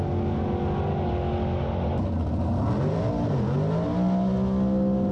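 Drag racing car engines running hard, their pitch dropping sharply and climbing back about three seconds in, then holding high.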